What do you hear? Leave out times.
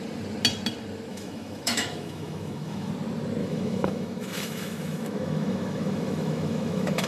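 Utensils knocking and clinking against large steel stockpots as the food is stirred, in irregular sharp knocks over a steady low hum.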